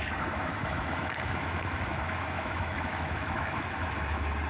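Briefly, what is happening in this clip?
Water spilling over a small concrete weir into a shallow stream: a steady rushing, splashing flow.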